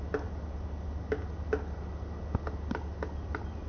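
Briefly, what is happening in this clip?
Pileated woodpecker pecking at pine bark while foraging.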